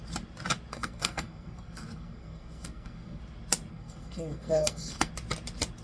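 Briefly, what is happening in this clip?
Tarot cards being handled and laid out on a desk: an irregular scatter of sharp clicks and slaps as cards are flicked from the deck and set down.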